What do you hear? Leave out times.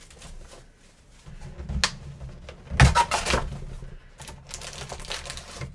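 A cardboard trading-card hobby box being opened by hand and its foil packs taken out.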